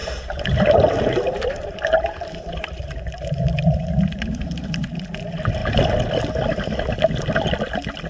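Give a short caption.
Scuba diver breathing through a regulator underwater.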